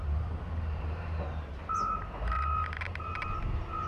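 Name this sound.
reversing alarm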